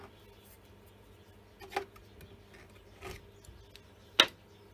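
A few separate sharp clicks and knocks of tools and chainsaw parts being handled on a workbench, spaced about a second apart, the loudest near the end.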